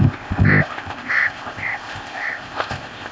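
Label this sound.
animal calls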